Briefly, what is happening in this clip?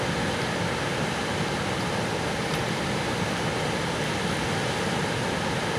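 Jyrävä, a nine-metre waterfall, running in full flow: a steady, loud rush of falling white water plunging into its pool.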